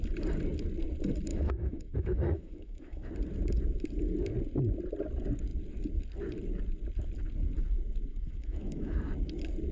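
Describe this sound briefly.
Underwater sound picked up by a camera in a waterproof housing: water sloshing and gurgling in uneven swells, with scattered sharp clicks and knocks.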